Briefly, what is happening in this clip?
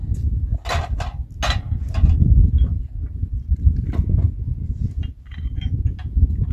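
Small glass tea glasses and a metal tray clinking and knocking now and then as they are handled, under a low, uneven rumble.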